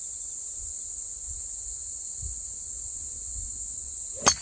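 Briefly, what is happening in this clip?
A steady high-pitched chorus of insects, with a few low rumbles of wind on the microphone.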